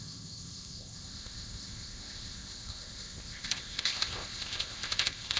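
Insects calling steadily over a low rumble, with a run of sharp clicks and taps in the second half.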